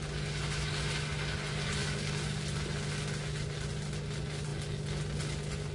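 Dosa batter sizzling on a hot tawa as it is poured and spread in circles with a ladle, a steady hiss over a low steady hum. A short click near the end.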